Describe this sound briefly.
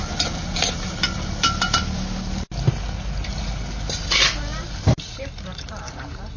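A spatula stirring and scraping in a metal cooking pot of sardines and vegetables in tomato sauce, with many sharp clicks and knocks against the pot over the sizzle of the cooking food. A low rumble comes and goes and grows louder late on.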